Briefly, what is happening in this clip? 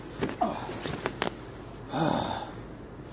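A man shifting in a hammock.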